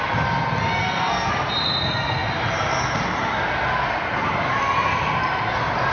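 Echoing sports-hall din from a volleyball game in progress: a crowd chattering, with volleyballs being struck and bouncing on the courts as scattered light thuds.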